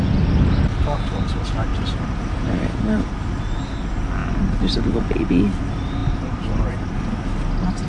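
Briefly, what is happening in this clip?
Pickup truck's engine and tyre rumble heard from inside the cab while it rolls slowly along the road, the side window open.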